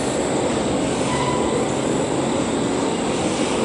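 Double-stack intermodal freight cars rolling across a steel girder bridge: a steady noise of wheels on rail.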